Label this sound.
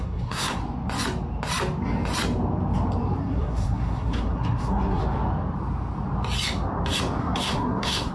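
wood rasp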